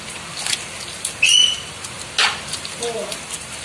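Low room tone broken by a short, high-pitched chirp about one and a half seconds in and a single sharp knock about a second later.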